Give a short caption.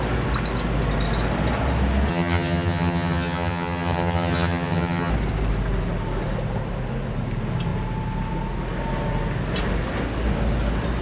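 Off-road 4x4 truck engine running at low speed as it crawls a rough dirt trail, the low rumble swelling and easing, with a few short knocks and rattles over the bumps.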